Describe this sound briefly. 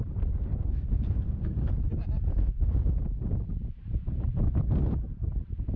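Wind buffeting a GoPro's microphone: a loud, gusting low rumble that rises and falls unevenly.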